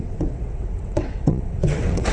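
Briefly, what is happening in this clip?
MRT train slowing to a stop at an underground platform.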